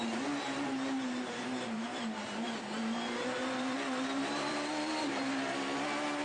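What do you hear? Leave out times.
Peugeot 306 Maxi's naturally aspirated 2-litre four-cylinder engine at high revs under load, heard from inside the cabin.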